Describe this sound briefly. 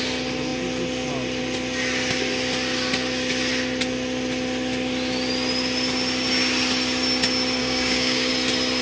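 A wad of fibre rubbed by hand over a carved wooden panel to work in polish, a series of rasping strokes, over a steady hum that runs throughout.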